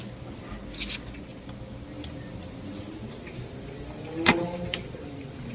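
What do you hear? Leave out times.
A few faint, scattered clicks against quiet room tone, among them a computer mouse clicking a web page button.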